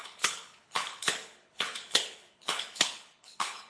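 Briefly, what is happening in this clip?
Tap shoes' metal taps striking the floor, unaccompanied.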